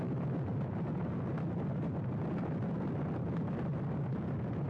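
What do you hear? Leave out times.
Saturn V rocket's five F-1 engines at liftoff.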